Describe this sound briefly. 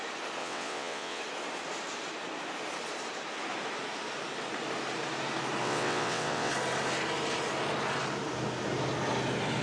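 Freight cars rolling past close by: a steady rumble with wheels clacking over rail joints and squealing on the curved track.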